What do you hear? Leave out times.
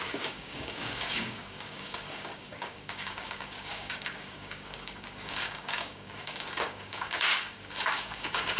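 Irregular clicks, taps and rustling from hands working a headset speaker, its cable and the padded lining into a motorcycle helmet.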